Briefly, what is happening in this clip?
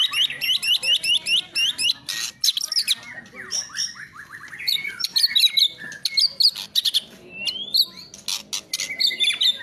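White-rumped shama (murai batu) singing continuously in full voice.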